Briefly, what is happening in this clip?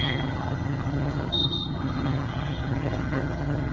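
Royal Enfield Himalayan 411 motorcycle's single-cylinder engine running steadily under way, with a few short horn toots from traffic.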